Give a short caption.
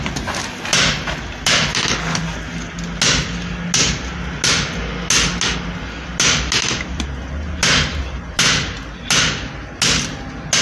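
Hand hammer striking a red-hot steel bolt held in tongs on a small block anvil.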